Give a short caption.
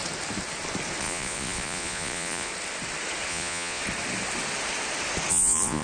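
Small waves lapping and washing over stones at the lake's edge, a steady churning water sound.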